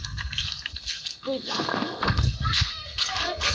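Indistinct, broken-up human voices with no clear words, quieter than the dialogue around them, with a few short clicks.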